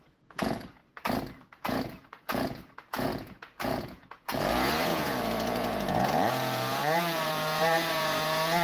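Two-stroke Solo chainsaw pull-started on choke: about six rapid pulls of the starter cord, then the engine catches about four seconds in and runs, its revs wavering at first and then steadier. This is the first start on a new Chinese replacement carburettor that has not yet been adjusted.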